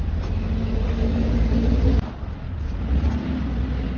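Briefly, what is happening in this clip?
Loaded concrete mixer truck's diesel engine pulling uphill, a steady low rumble that rises slightly in pitch.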